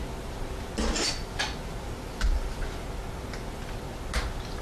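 Light, irregular clicks and taps, about six, as a laser-cut wood siding sheet is handled on a cutting mat and a pointed hobby knife picks at its corner.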